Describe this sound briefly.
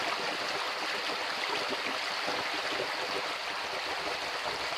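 Shallow creek water flowing steadily over rocks and through a small riffle, a continuous, even sound of running water.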